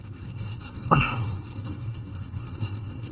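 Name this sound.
blending stump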